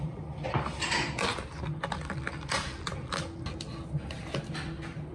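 Kitchen knife knocking and clicking against a wooden cutting board while carving cooked bird meat off the bone: a handful of sharp, separate knocks, the loudest about one and a half and two and a half seconds in, over a low steady hum.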